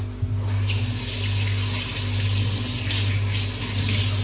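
Kitchen tap running, with water splashing as hands are rinsed under it, over a steady low hum.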